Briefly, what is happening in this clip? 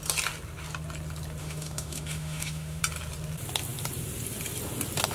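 Small crabs stir-frying in a steel wok, sizzling steadily while a metal spatula turns and scrapes them. The spatula knocks against the pan in scattered sharp clinks.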